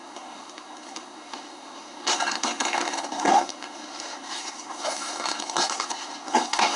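A cardboard shipping box being opened by hand: tape tearing and cardboard flaps scraping and rustling, starting about two seconds in, with a few sharp knocks of the box near the end.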